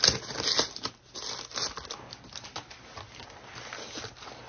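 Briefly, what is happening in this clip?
Crisp rustling and crinkling of a glassine paper bag and handmade paper journal pages being handled as cards are slid into the bag.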